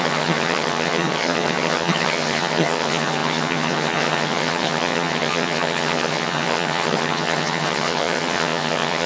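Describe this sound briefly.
Water of a shallow man-made stream rushing and burbling over rocks in a steady wash, with a few brief louder pops.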